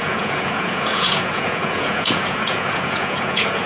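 Eating by hand: a few scattered soft clicks and smacks of chewing and fingers working rice, over a steady background hiss.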